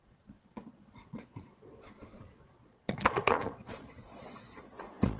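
Carving knife cutting into a cherry woodblock: faint crisp nicks, then a louder rustling scrape about two-thirds in. A brief hiss follows as a hand brushes across the block, and there is a thump near the end.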